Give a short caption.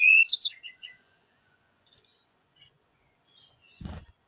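Brown-chested jungle flycatcher singing.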